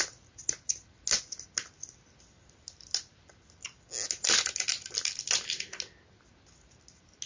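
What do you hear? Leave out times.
A small toy packet's wrapper being torn open and crinkled by hand: scattered small clicks and rustles.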